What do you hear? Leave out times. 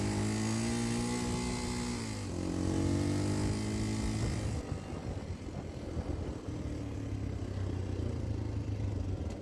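Honda XR250 four-stroke single-cylinder dirt bike engine under way.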